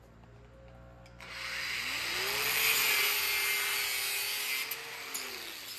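Angle grinder spinning up and grinding metal held in a vise: a loud steady hiss of the disc on the metal over the motor's whine. Near the end the motor winds down, its pitch falling, and a couple of sharp knocks follow.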